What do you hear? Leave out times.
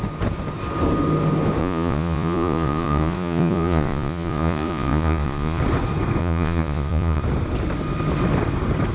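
Boat running at speed over open water: a steady engine and water-rush drone with wind buffeting the microphone, and a thin steady high whine running through it.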